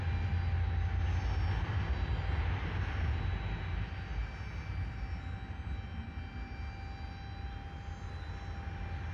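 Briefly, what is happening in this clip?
RC paramotor's motor and propeller giving a steady whine with a string of overtones, its pitch wavering slightly.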